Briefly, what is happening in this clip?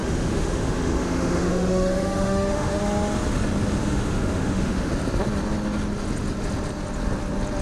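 BMW motorcycle engine running at highway speed under heavy wind rush on the microphone.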